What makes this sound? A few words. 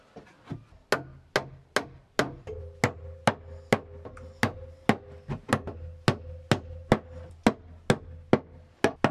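hammer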